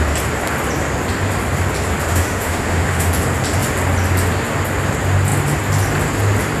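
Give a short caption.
Night ambience: a steady high-pitched insect trill over a faint hiss, with scattered light clicks and taps.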